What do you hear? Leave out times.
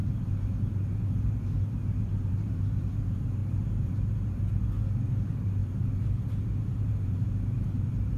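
Steady low hum with a rumble underneath, unchanging throughout.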